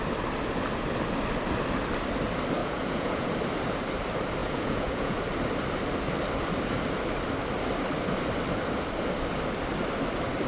Lanyang River, 員山鄉中華村 - Stream after Typhoon
Stream after Typhoon, Traffic Sound
Zoom H6 MS+ Rode NT4
Yilan County, Taiwan, 25 July 2014, 14:07